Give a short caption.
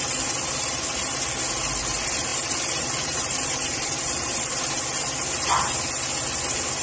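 Steady running noise of an automatic industrial pattern sewing machine stitching thick polyester lifting-sling webbing.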